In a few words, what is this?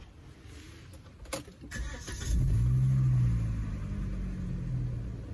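car engine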